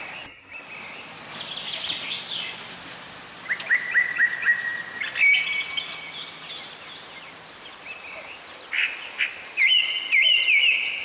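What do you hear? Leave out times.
A flock of jungle babblers calling.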